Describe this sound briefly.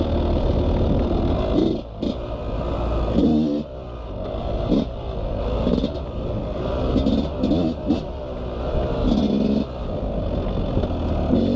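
Yamaha YZ250 two-stroke dirt bike engine running hard under steady throttle while riding a trail.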